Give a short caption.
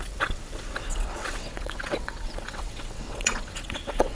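Close-miked chewing and biting of soft pan-fried potato-and-mushroom dumplings with sour cream, by two people eating. Many small sharp mouth clicks run throughout.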